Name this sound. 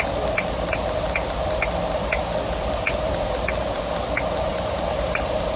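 taps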